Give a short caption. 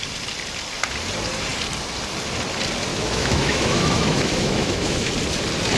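Car driving over a wet, muddy road: steady tyre noise and splashing, with wind on the microphone.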